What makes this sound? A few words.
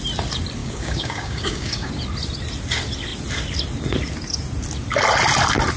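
water splashing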